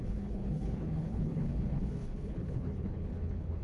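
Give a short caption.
Car interior noise while driving on a wet road: a steady low rumble of engine and tyres.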